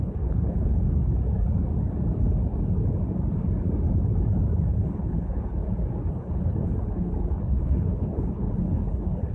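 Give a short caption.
Steady low rumble on the open top deck of a cruise ship under way: wind on the microphone mixed with the ship's own running noise.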